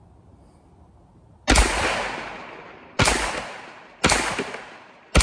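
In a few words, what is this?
pistol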